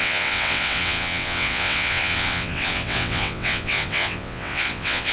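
Aerosol hair spray can spraying: one long hiss lasting about two and a half seconds, then a quick run of about a dozen short bursts.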